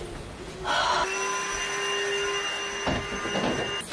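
A brief hiss about a second in, then a steady ringing tone made of several pitches held for about three seconds and cut off at the end. A single soft knock comes just after three seconds.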